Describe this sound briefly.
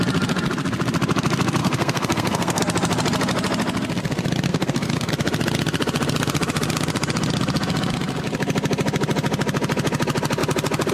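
Landini hot-bulb tractors running under load while plowing, their single-cylinder two-stroke engines giving a steady, rapid thudding beat.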